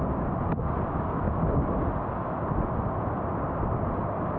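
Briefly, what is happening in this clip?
Whitewater rapids rushing steadily around a kayak as it runs them, with a few brief knocks scattered through.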